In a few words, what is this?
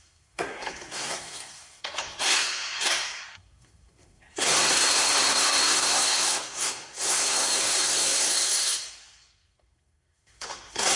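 power tool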